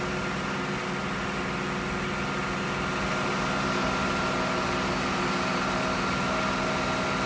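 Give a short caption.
FMC LMD2000 deicing truck's engine running at a steady speed, its note shifting slightly a few times.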